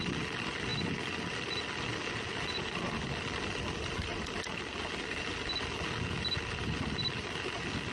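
Gusty wind rumbling on the microphone over a steady outdoor hiss, with a faint high peep repeating about every two-thirds of a second. Two sharp clicks about halfway through.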